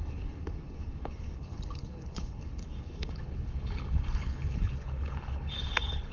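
Shallow pond water sloshing and trickling round a person's legs as he wades, over a steady low rumble, with scattered small clicks.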